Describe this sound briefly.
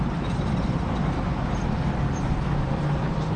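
Heavy diesel engines of Caterpillar D8K crawler dozers running steadily under load, a constant low engine note with a mechanical din over it.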